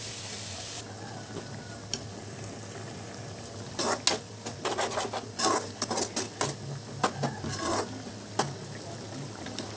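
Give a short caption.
A metal spatula scraping and stirring in a metal wok of fried shallots, curry leaves and dried chillies, in irregular scrapes and knocks.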